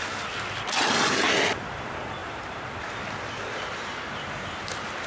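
Loose, dry soil dumped from a digging tool onto the ground: a short, loud gritty rush about half a second in, lasting under a second, then a couple of faint ticks near the end.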